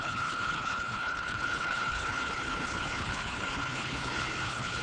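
Onboard sound of a motorcycle ridden at steady speed: loud wind noise on the microphone over the engine's drone, with a steady high whine.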